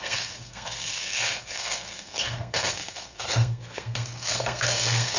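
Hands handling a drone's packaging insert: rustling and scraping of the stiff packaging as it is pulled at, with a few sharper clicks and snaps.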